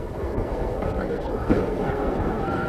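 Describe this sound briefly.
Norco Fluid FS3 full-suspension mountain bike rolling along a leaf-covered dirt trail, with a low rumble of tyres and wind that grows louder as it picks up speed.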